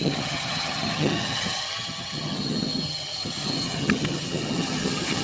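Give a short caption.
Heavy X8 coaxial multirotor's eight electric motors and propellers lifting off and climbing into a hover: a steady high motor whine over a rushing propeller wash.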